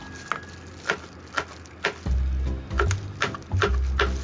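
Kitchen knife chopping through red and green chilli peppers onto a plastic cutting board: about nine sharp chops, roughly two a second, with a short pause in the middle.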